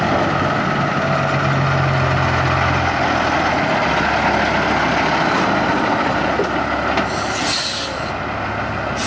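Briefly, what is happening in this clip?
Semi truck diesel engines running as the trucks pull through at low speed, a steady low drone that shifts pitch now and then.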